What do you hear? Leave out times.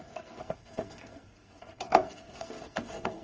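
Gloved hands handling a fuel filter and its steel fuel-line quick-connect fitting.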